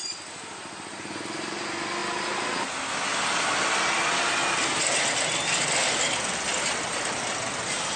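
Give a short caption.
Truck and car engines running in slow traffic.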